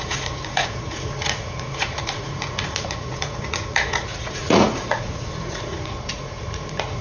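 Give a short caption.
Small screws being turned with a screwdriver in the side of a metal laptop hard-drive caddy while an SSD is fitted into it: scattered light metal clicks and scrapes.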